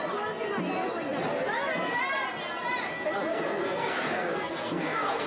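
Indistinct chatter of several people talking at once among the riders.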